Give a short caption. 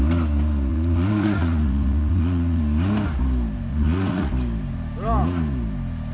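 Can-Am Maverick X3 side-by-side's three-cylinder engine revving up and dropping back in about six separate bursts as it tries to crawl up a rocky ledge, hung up on a rock it cannot get over.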